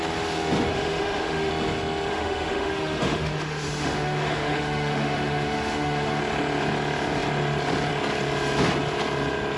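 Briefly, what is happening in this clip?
Outboard motor of a small aluminium dinghy running steadily at trolling speed.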